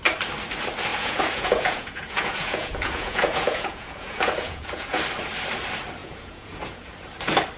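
Nylon fabric of an REI Flash 45 backpack rustling and scraping in short, irregular bursts as items are pushed into and packed around its top lid pocket.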